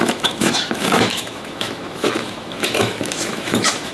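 Scissors cutting through the packing tape along a cardboard box's seam: an irregular run of snips and clicks as the blades bite through tape and cardboard.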